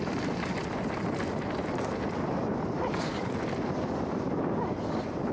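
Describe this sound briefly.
Steady wind noise buffeting a chest-mounted action camera's microphone, mixed with the tyre roar and rattle of a mountain bike descending a dirt forest trail.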